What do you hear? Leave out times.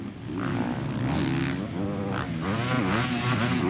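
Four-stroke motocross bikes ridden hard around a dirt track. The engines rev up and drop back over and over as the riders accelerate, shift and roll off, so the pitch keeps rising and falling, with short dips in loudness.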